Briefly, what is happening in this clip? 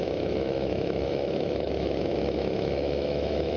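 Two-stroke racing kart engine at high revs, heard onboard the kart.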